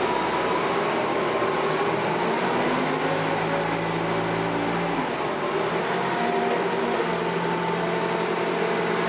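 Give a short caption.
LP-fuelled engine of a Clark GCS-25MC forklift running steadily.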